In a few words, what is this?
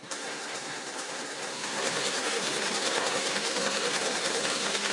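sewing machine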